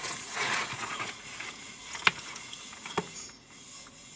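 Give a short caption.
Cardboard rustling and scraping with irregular clicks and knocks as an electric wire is fed through a hole in a cardboard box and a plastic bulb holder is pushed into the hole.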